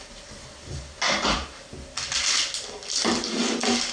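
Small cardboard knife box and plastic-wrapped folding knife being handled: sliding, rustling and light knocks on a table in several short bursts, one sharp one about a second in and more from about two seconds on.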